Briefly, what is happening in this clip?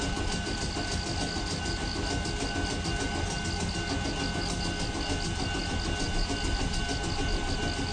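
Air compressor of the stopped Ueda Kotsu Moha 5252 electric railcar running steadily, with a rapid, even chugging rhythm, plus steady high ringing tones throughout.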